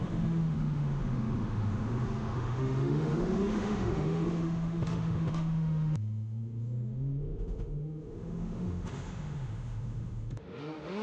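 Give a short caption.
Performance-car engines revving in a tunnel, several clips in a row. First a Mercedes-AMG's engine accelerates, its pitch rising and falling.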